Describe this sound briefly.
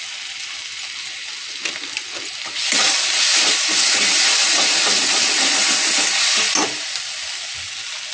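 Masala paste with chilli and turmeric powder sizzling in hot oil in a kadhai while a metal spatula stirs and scrapes it. The spices are in the frying stage of a fish curry base.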